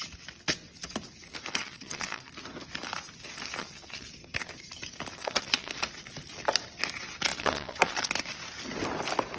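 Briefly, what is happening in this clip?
Chalk being crushed and crumbled.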